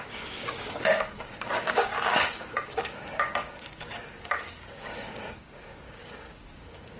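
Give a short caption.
Valve cover of a 2014 Suzuki GSX-R 750 being worked free and lifted off the cylinder head: clattering knocks and scraping of the cover against the head.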